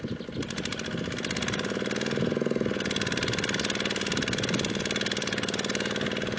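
Kubota RT155 walking tractor's single-cylinder diesel engine revving up over the first two seconds, then running hard with a rapid, even beat while its wheels churn through deep mud under a heavy load.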